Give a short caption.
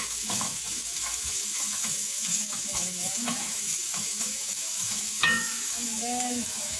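Carrot sticks sizzling in oil in a frying pan, with a wooden spoon scraping and knocking against the pan as they are stirred.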